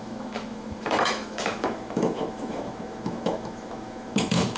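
A series of sharp clicks and knocks from handling a power strip surge protector while its plug is pushed into a wall outlet. The loudest is a quick cluster of three near the end.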